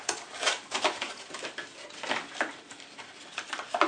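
Packaging being opened by hand: a run of short, irregular scratchy handling noises, some closer together, with a pause in the middle.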